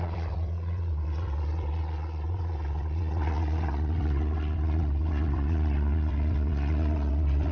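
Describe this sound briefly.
Single-engine piston Cessna taking off and climbing out.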